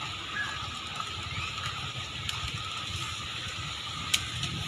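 Wood fire under a clay cooking pot crackling, with a few sharp pops, the loudest about four seconds in, over a steady high-pitched background hiss.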